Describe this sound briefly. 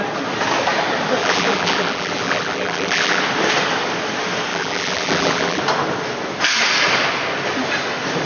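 Ice hockey game heard from rinkside: spectators' voices and shouts over repeated knocks and thuds of sticks, puck and boards.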